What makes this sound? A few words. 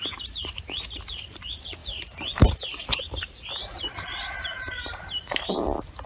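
bird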